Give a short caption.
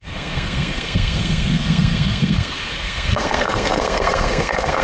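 Gravel bike tyres rolling over wet, sandy gravel, with grit crackling under them and wind on the microphone.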